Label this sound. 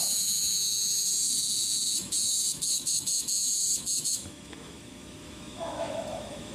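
power converter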